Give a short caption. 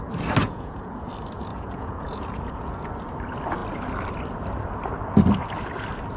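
Kayak paddling: a metal-shafted kayak paddle dipping and pulling through the water, with splashes and dripping.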